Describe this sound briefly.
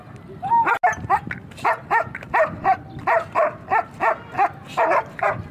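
Afghan Kochi dog barking repeatedly: a few barks.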